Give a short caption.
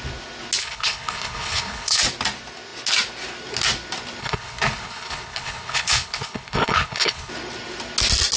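3D-printed plastic parts being handled and stacked on a desk.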